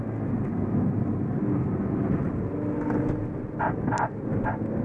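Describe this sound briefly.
Seat Ibiza TDI's turbodiesel engine heard from inside the cabin on track, its pitch rising as it accelerates.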